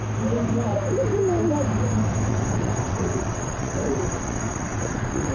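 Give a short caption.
Crickets chirping in a continuous high trill.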